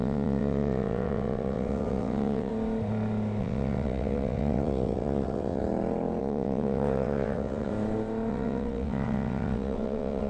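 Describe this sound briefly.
Yamaha MT-09's three-cylinder engine heard while riding, with wind noise.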